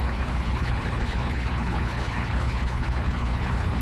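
A steady low hum of a running engine, with a hiss over it.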